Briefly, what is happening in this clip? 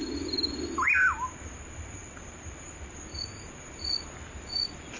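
Added background nature recording.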